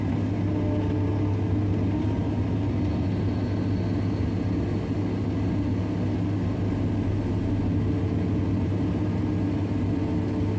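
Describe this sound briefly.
Caterpillar 318D excavator's diesel engine running steadily as the hydraulics work the stone grapple, heard from the operator's cab.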